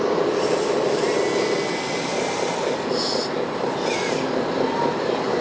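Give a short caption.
Radio-controlled construction models running: a steady mechanical whirring and clatter of small motors and running gear, with a few faint squeaks.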